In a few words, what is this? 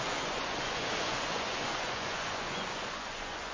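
ocean waves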